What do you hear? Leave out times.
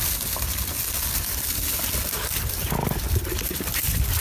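Several dogs sniffing and scrabbling in a pile of dry earth clods while hunting a mouse, with scattered crunching and rustling.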